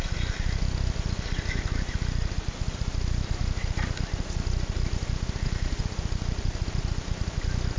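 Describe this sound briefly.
Steady low rumble of wind and rubbing on the camera's microphone.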